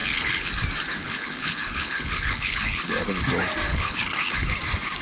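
Spinning fishing reel being cranked, its gears and ratchet giving a steady, even ticking.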